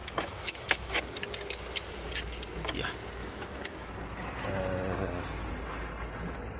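Light metallic clicks, irregularly spaced, from a small spanner working the bolt on the camshaft locking tool of an EP6 engine, lasting about four seconds. A steady low rumble runs underneath and swells a little about four seconds in.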